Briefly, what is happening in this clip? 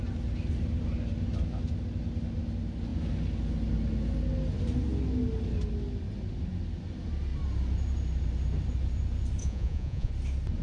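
ADL Trident 2 double-decker bus driveline heard from the upper deck.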